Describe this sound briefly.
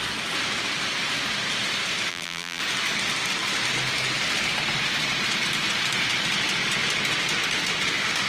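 OO gauge model trains running around a layout: a steady whirr of the small locomotive motors and wheels rolling over the rails, several trains at once.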